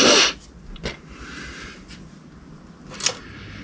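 A short, sharp puff of breath, like a snort or hard exhale, just after the start. Faint small handling clicks follow, one about a second in and another near the end.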